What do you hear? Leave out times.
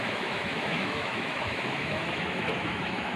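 Steady rush of flowing stream water.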